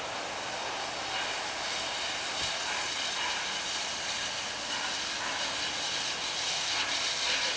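Narrow-gauge steam locomotive with a steady hiss of escaping steam, which builds about a second in and is strongest near the end.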